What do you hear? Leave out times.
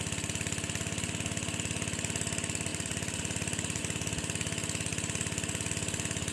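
Small gasoline engine running steadily at a constant speed, with an even rapid pulse.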